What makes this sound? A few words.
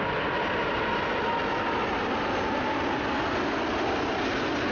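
jet airliner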